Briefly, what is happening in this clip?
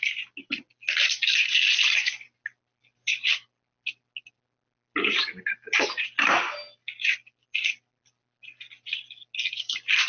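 Dry, papery onion skin being peeled off by hand, crackling and rustling in irregular bursts.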